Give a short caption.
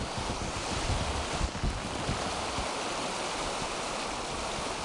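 Wind buffeting the microphone.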